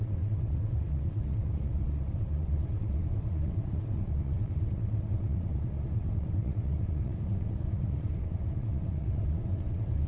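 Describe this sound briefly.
Peterbilt 579 semi truck's diesel engine droning steadily at cruise.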